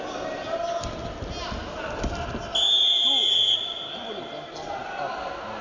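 A wrestling referee's whistle blown once, a steady high note held for about a second, stopping the action. A couple of thuds of bodies hitting the mat come before it, with hall voices behind.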